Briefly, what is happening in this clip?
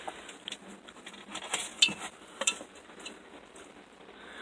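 Chickens pecking sardine pieces from a bowl, their beaks tapping against it in irregular sharp clicks.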